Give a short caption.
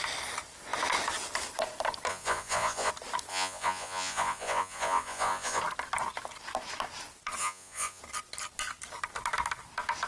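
Glue, water and food colouring being worked together by hand in a clear bowl: irregular, fairly quiet wet clicks and squelches with short pauses between strokes.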